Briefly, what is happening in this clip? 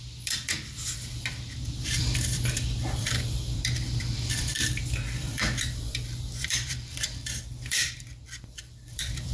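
Utility knife blade cutting and scraping small plastic vanes flush on a black plastic active grille shutter motor case: a run of irregular sharp clicks and short scrapes.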